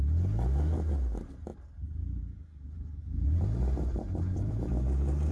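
Jeep Wrangler engine revving under load while rock-crawling: one rise in revs at the start, then a second rise about three seconds in that is held high to the end. A single sharp knock about one and a half seconds in.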